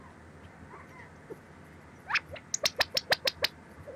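Wild birds calling at a feeding stump: a few soft, short calls, then a loud rising note about two seconds in followed by a quick run of about eight sharp chips, roughly eight a second.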